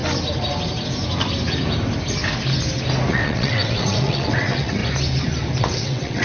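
Small birds chirping: short, repeated chirps a second or so apart from about three seconds in, over a steady low rumble.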